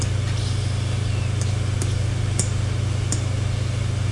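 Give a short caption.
Computer mouse clicking on an on-screen graphing-calculator keypad: several light, sharp clicks spaced irregularly, over a steady low hum.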